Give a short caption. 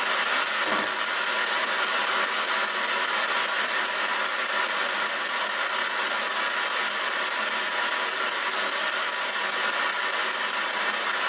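P-SB7 spirit box sweeping radio stations in reverse sweep, played through stereo speakers: a steady hiss of radio static at an even level, with two brief faint clicks.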